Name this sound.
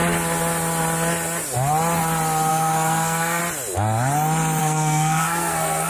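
chainsaw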